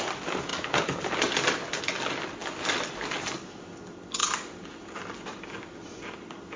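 Plastic snack-chip bag crinkling as a hand rummages in it, then a sharp crunch as a chip is bitten about three and a half seconds in, followed by fainter chewing crunches.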